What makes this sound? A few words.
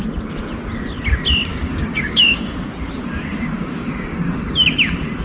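bird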